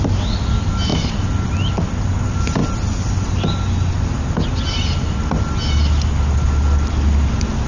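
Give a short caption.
Outdoor ambience: a steady low rumble under scattered sharp crackles and clicks.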